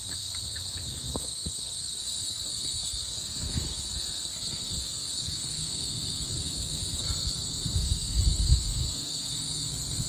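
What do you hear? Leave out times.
Evening insect chorus: a steady, high-pitched, continuous trilling.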